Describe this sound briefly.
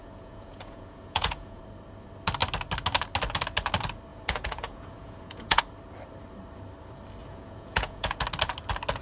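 Typing on a computer keyboard.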